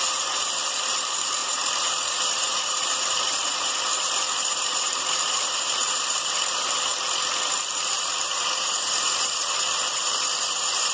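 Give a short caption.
Angle grinder running at full speed with a steady high whine.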